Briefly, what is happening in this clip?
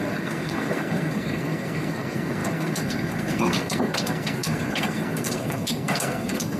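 A thin stream of water running faintly and steadily from a water ionizer's stainless steel outlet hose into a glass and the sink.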